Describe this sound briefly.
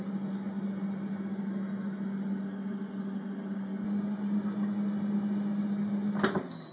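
Bagotte air fryer's fan and heater running with a steady hum.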